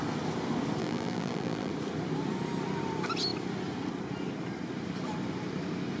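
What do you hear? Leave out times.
Steady outdoor background noise, like distant traffic.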